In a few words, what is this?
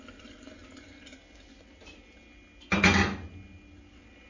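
pasta draining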